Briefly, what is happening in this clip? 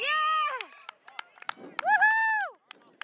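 Two long, held shouts from the sideline or field, high-pitched and wordless.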